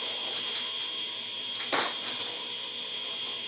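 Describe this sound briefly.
Steady electric-motor drone of a running workshop machine.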